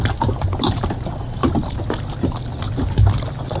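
Small lake waves lapping, with a steady low rumble and a scatter of soft clicks.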